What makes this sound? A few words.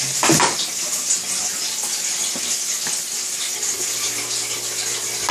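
baking pan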